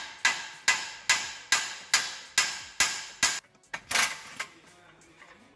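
Steady hammer blows on the steel front suspension of a BMW E46, about nine sharp ringing strikes at roughly two a second, then a louder cluster of hits about four seconds in before the hammering stops.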